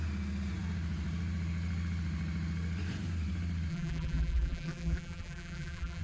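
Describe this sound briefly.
Royal Enfield Continental GT 650's 648 cc parallel-twin engine running through freshly fitted aftermarket Red Rooster silencers, idling with a deep, steady exhaust note and repeated throttle blips.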